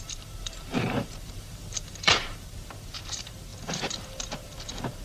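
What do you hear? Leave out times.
Small handling noises in a quiet room: scattered light clicks and rustles.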